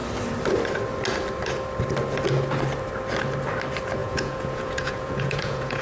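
Light clicks and small knocks of metal clamp and mounting hardware being handled and adjusted by hand on a workstation stand's mast, scattered irregularly, over a faint steady hum.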